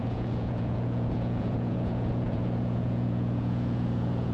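Water taxi's engine running steadily under way, a loud, constant low drone.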